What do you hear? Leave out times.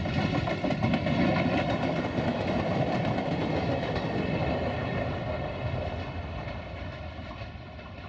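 Diesel multiple unit sounding its horn.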